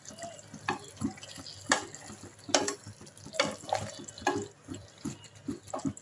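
A spatula stirring chicken pieces in a thick, wet gravy in a kadai: irregular wet squelches and knocks against the pan, roughly one a second.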